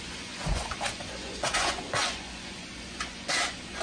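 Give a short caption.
A knife scraping and tapping against a plate as the last of the chopped food is pushed off into a wok.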